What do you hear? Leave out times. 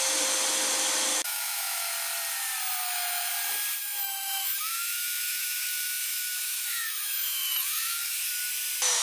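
VEVOR magnetic drill motor starting and spinning up to a steady pitch.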